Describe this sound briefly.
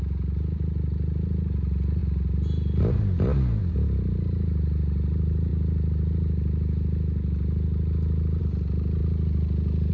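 SRK 400 motorcycle engine and exhaust running steadily.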